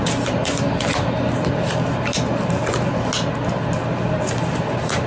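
Reading cards being handled and laid out on a table: faint, irregular clicks and snaps of card stock, a few per second at most, over a low steady room hum.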